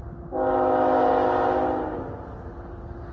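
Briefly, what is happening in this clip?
Air horn of an approaching Tier 4 freight locomotive sounding a several-note chord.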